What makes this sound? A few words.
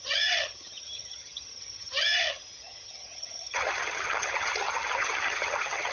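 animal call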